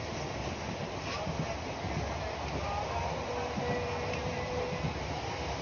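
Steady rumble and rattle of a passenger train carriage running on the rails, heard from inside the compartment, with small knocks throughout and a faint held tone about three and a half seconds in.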